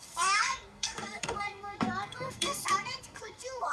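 Young children talking in short, indistinct phrases.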